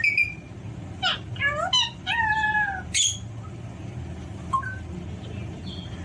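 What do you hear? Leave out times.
Alexandrine parrot calling.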